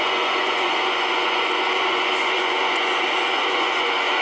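CB radio on channel 19 (27.185 MHz) putting out a steady static hiss through its speaker, with no voice on the channel.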